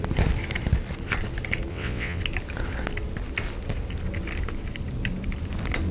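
Small irregular plastic clicks and rustling of HID headlight wiring plugs being handled by hand and pushed together.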